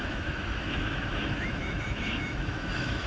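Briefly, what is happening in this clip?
Wind rushing and buffeting over the microphone, a steady low rush, with faint short high chirps scattered through it.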